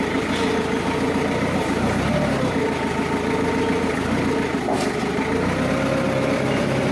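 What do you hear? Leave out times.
Linde counterbalance forklift engine running steadily as the truck manoeuvres, with a whining tone that rises and falls and a few light clicks.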